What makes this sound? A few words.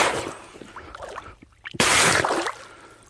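breathing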